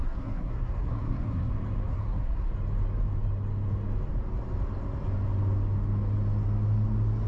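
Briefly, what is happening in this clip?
BMW E46 325i's inline-six engine heard from inside the cabin, holding a steady note.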